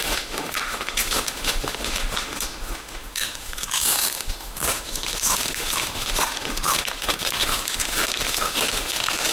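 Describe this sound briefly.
Close-up eating sounds of crisp Balaji chips: rapid, irregular crunching and chewing throughout.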